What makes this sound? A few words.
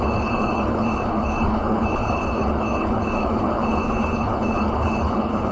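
motherboard buzzer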